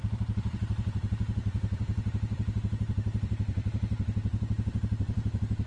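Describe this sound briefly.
ATV engine idling steadily, an even low putter that holds unchanged throughout.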